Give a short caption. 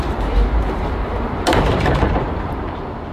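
Low steady rumble of outdoor ambience with a few light knocks.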